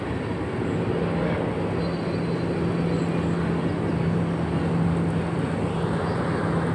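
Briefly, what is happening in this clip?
Freight train cars, tank cars and boxcars, rolling past on the track.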